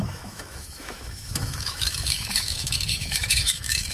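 Wind rumbling on the microphone, with light, irregular splashing of water at the boat's side as a hand works in the water, the splashing growing after about a second and a half.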